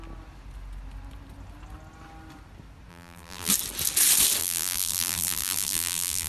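Gravel crunching loudly under a dog's paws as it gets up and scrambles about, starting suddenly a little over halfway through. Before that it is quiet, with a few faint drawn-out calls.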